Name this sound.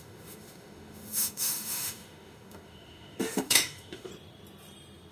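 knife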